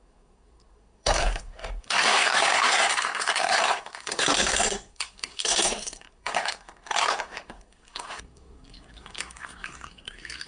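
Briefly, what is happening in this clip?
Round ice cubes being knocked out of a plastic ice-ball tray, clattering into a plastic storage box in a series of loud bursts.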